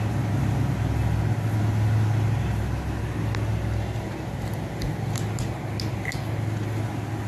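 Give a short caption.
Handling noise.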